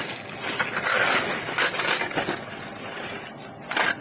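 Plastic packaging crinkling and crackling as it is handled, with many small irregular clicks. It grows fainter toward the end, and a sharper click comes just before it stops.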